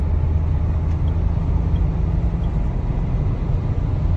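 Steady low rumble of a car on the move, mostly road and engine noise from inside the cabin.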